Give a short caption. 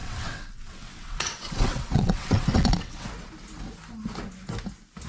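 A man breathing hard and grunting with effort while squeezing up a tight cave passage, with irregular scuffs and knocks against the rock.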